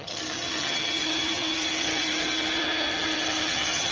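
Skew chisel taking a finishing cut on a spinning cocobolo piece on a wood lathe. A steady hiss of the cut over a low hum starts about a third of a second in and holds even.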